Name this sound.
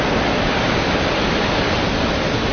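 ocean waves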